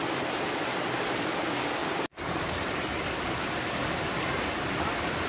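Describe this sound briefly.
A shallow mountain stream rushing and cascading over rocks and stone slabs in a steady wash of water noise.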